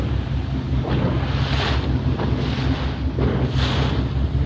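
Boat engine running with a steady low hum, with wind on the microphone and water washing past the hull in swells about every two seconds.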